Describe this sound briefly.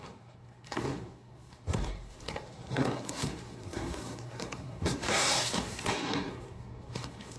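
Latex balloons bursting one after another as they are stomped underfoot: about a dozen loud, sharp pops at uneven intervals, mixed with the thuds of boots on a wooden floor.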